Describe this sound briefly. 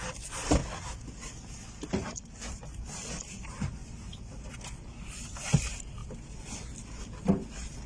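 Cardboard boxes being shifted and pulled about in a hidden compartment under a vehicle floor: scraping, with five or six sharp knocks and thumps, over a steady low hum.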